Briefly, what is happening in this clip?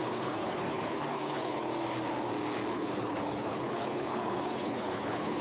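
Several winged sprint cars racing, their V8 engines running together in a loud, steady blend. The engine pitches rise and fall as the cars go through the corners and pass one another.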